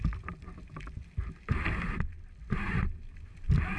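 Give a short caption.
Underwater noise from a camera mounted on a speargun.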